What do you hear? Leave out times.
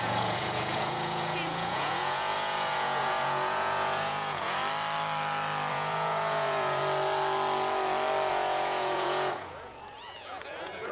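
Engines of lifted mud-bog trucks running hard through a mud pit, loud throughout, with the chatter of a crowd of spectators. In the later part an engine climbs steadily in pitch.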